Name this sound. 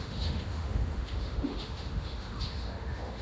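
bird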